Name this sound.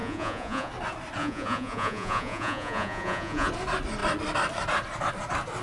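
dog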